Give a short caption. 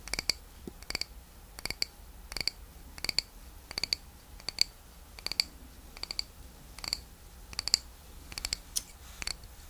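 Close-miked chewing of a crunchy sweet snack.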